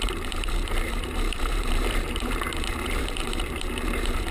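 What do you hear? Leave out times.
Buzzing, rattling vibration noise from a GoPro camera tied onto a road bicycle with a shoelace, shaking against its mount as the bike rolls over the pavement, with a steady run of fine clicks throughout.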